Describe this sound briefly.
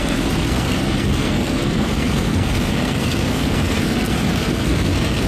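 Heavy rain drumming steadily on a moving car's windshield and body, heard from inside the car, over a constant low rumble.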